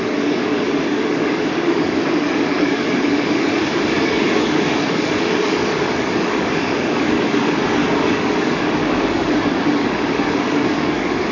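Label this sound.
train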